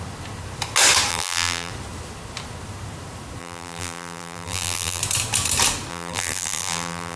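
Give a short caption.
Kiev-19 35mm SLR worked by hand: its shutter is fired with a sharp clack and the film advance lever wound to re-cock it, over and over.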